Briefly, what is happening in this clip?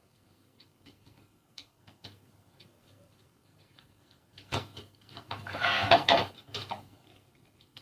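Screwdriver turning out the screws of a 12 V switch-mode power supply's perforated sheet-metal cover, with scattered metallic clicks, scraping and rattling.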